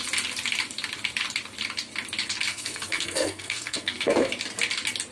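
Hot oil sizzling in a kadai with mustard seeds and urad dal tempering in it: a steady fizz with many small crackles. Two brief duller knocks come about three and a half and four and a half seconds in.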